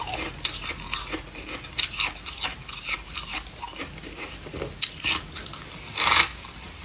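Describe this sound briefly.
A person chewing and crunching mouthfuls of freezer frost, with a metal spoon scraping and scooping the frost in a glass dish. A dense crackle of small crunches runs throughout, with a few sharper clicks.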